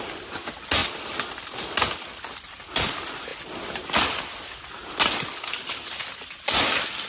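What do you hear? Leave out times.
Parang (machete) chopping through jungle brush and branches.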